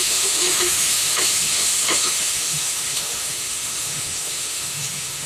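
Kidney beans sizzling as they fry in oil in a pressure cooker, stirred with a metal spatula that scrapes and knocks against the pot a few times in the first two seconds or so.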